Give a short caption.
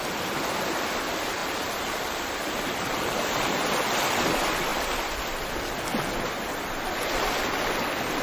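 Steady heavy rain.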